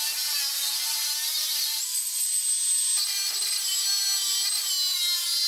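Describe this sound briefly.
Angle grinder cutting into metal held in a vise: a high-pitched motor whine over a steady grinding hiss, the pitch shifting a little now and then as the disc bites.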